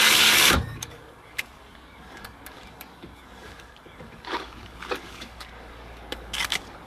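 Handheld power ratchet whirring for about a second and a half on a brake caliper slide-pin bolt, then stopping. After it a few sharp metal clicks follow from a wrench on the caliper bolts.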